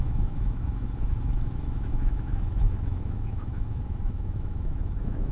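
Motorcycle running steadily on the move: a continuous low rumble of engine and road noise.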